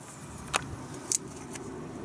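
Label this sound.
masking tape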